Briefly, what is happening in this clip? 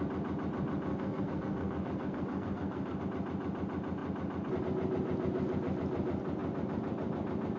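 Narrowboat engine running steadily as the boat cruises along the canal, a fast even chugging beat.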